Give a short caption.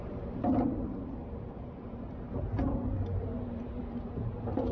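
Wooden steps of a rope pilot ladder knocking against a ship's steel hull as someone climbs it, with light clicks early on and three single knocks, the first the loudest. A steady low rumble runs underneath throughout.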